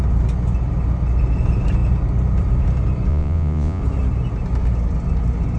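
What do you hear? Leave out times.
Box truck driving at highway speed, heard from inside the cab: a steady low engine drone and road rumble.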